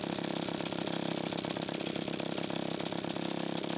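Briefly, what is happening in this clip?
1946 Maytag Model 72 twin-cylinder two-stroke engine, fitted with a muffler, being kick-started.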